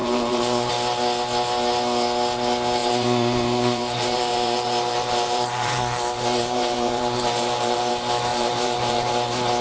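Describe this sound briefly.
Gas leaf blower running at full throttle, a steady engine note over rushing air.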